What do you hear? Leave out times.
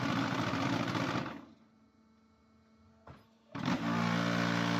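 QT4-18 hydraulic concrete hollow block machine running through an automatic production cycle: a steady hum from the hydraulic pump motor throughout.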